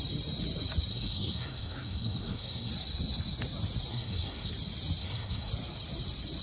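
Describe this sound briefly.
A steady chorus of night insects chirping.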